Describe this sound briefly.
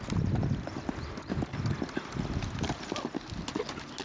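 Horse's hooves on sand arena footing.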